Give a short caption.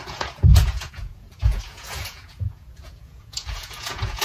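Clear cellophane wrapping film and sheets of florist wrapping paper crinkling and rustling as they are handled.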